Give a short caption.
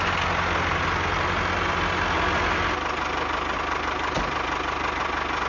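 Engine running steadily with a deep, even thrum.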